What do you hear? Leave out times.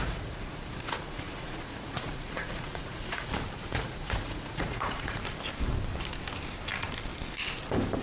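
Irregular taps, clicks and clinks from handmade hard candy being worked and handled on a work surface.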